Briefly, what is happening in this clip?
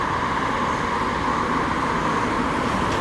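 Street traffic, with cars and an articulated Tatra KT4 tram rolling past on its rails.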